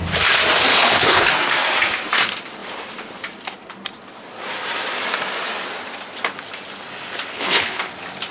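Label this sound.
climbing into cab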